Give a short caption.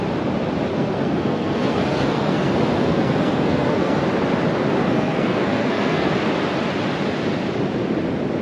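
Ocean surf breaking and washing up a sandy beach: a steady rush of waves that swells now and then as a wave comes in.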